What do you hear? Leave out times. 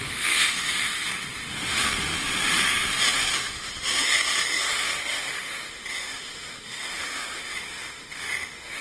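Skis hissing and scraping over groomed snow at speed, with wind rushing over the camera's microphone.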